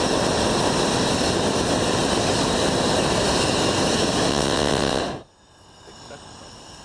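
Hot air balloon's propane burner firing in one long, loud, steady blast that cuts off suddenly about five seconds in.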